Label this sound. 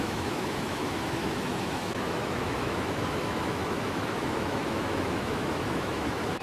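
stream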